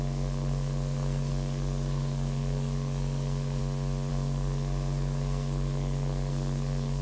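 Steady, buzzy electrical mains hum in the audio feed, unchanging throughout.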